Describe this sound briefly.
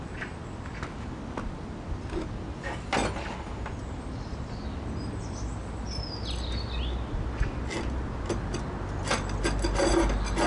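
Scattered light clinks and knocks of metal on wood as threaded rods and wing-nuts are fitted to the wooden rail supports of a chainsaw mill frame.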